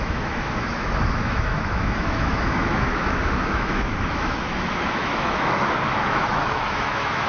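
Jet engines of a taxiing Boeing 757-223 freighter heard from a distance: a steady rushing rumble that grows slightly stronger near the end.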